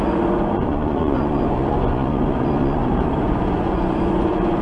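Fire engine's diesel engine running steadily under way with road noise, heard from inside the cab; the engine note rises slightly about four seconds in.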